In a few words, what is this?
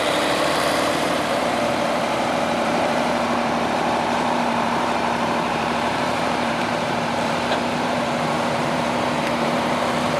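tractor engine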